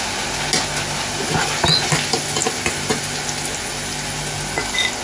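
Flour-dusted onion slices frying in hot oil in a metal saucepan: a steady sizzle, with scattered clicks and scrapes of a metal utensil against the pan.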